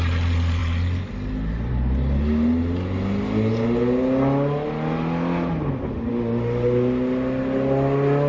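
Ferrari 430 Scuderia's straight-piped V8 heard loud from inside the cabin under hard acceleration. The revs climb steadily through a gear, drop sharply at an upshift just before five and a half seconds in, then climb again.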